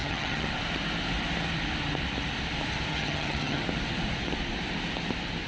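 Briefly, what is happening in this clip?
Street traffic on wet roads: a steady hiss of tyres with low engine hum, broken by a few sharp ticks.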